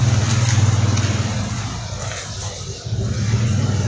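Low, steady motor hum with a fine pulse, like a running engine, strongest for the first two seconds, then fading and returning more faintly near the end.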